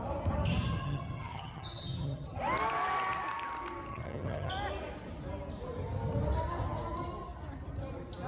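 A basketball bouncing on a hardwood gym floor during a game, with players and spectators calling out in the echoing hall.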